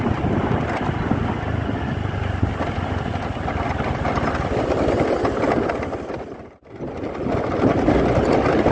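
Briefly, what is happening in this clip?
Motor scooter being ridden: steady engine, wind and road noise.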